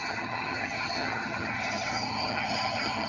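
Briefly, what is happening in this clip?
Two-stroke engines of backpack motorized mist blowers, a Stihl SR 440 and a Cifarelli L3A, running steadily at working speed while spraying. The drone grows gradually louder.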